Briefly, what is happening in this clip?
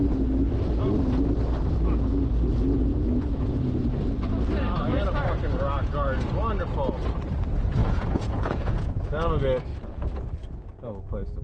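Sandrail engine running as the car drives over a rough trail.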